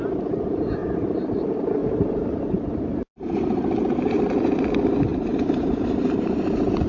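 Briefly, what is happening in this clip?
Steady, engine-like droning hum of the guangan, the bow-and-ribbon hummers strung across the tops of big Balinese bebean kites flying overhead, with the voices of onlookers mixed in.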